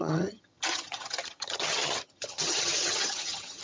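Plastic packaging crinkling and rustling as it is handled, starting about a second in and going on for about three seconds, busiest near the end.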